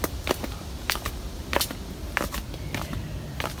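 Footsteps and leafy branches brushing past a handheld phone: a scatter of faint, irregular clicks and crackles over a low handling rumble.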